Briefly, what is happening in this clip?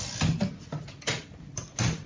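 Olympia de Luxe portable manual typewriter being typed on.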